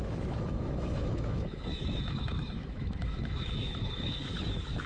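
Wind buffeting the microphone over a jet ski running on choppy sea. About two seconds in, a high steady whine joins, the fishing reel's drag screaming as a hooked fish takes line after a big strike.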